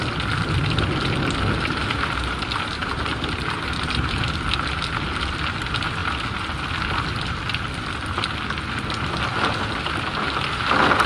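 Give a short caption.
Steady heavy rain: an even hiss of a downpour falling on trees and wet pavement.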